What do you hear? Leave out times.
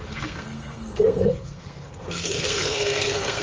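Kitchen tap running into a sink in three long stretches while dishes are washed and a plastic jug is filled and rinsed. Several sharp knocks of dishware between the runs.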